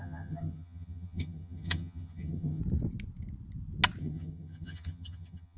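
A cat's claws clicking and scratching on tree bark as it climbs through the branches: a few sharp clicks, the loudest about three and a half seconds in, then a run of small ticks near the end, over a low rumble.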